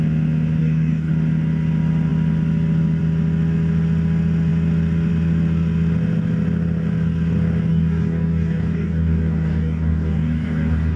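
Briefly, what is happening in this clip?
Motorboat engine running steadily at a constant speed.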